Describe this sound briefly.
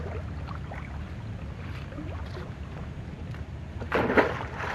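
Monkeys splashing as they swim in shallow water.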